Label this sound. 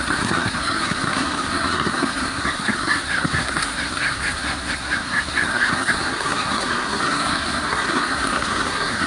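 rain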